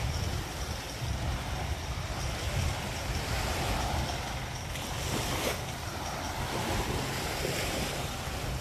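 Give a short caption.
Waves breaking and washing up a sandy beach.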